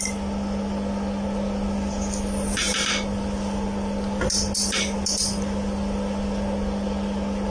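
A few light clicks from an oscilloscope's front-panel buttons and knobs being worked, in a cluster about three seconds in and several more around five seconds, over a steady low hum.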